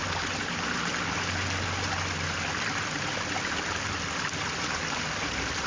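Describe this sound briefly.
Steady running water, trickling like a small stream, with low sustained notes underneath.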